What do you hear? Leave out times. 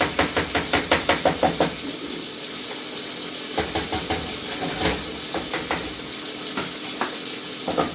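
Steady sizzling hiss of food frying on the stove.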